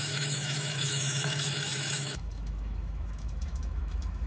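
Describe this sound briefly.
Stick (arc) welding on the steel of an excavator chassis: the electrode arc crackles and hisses steadily over a low hum.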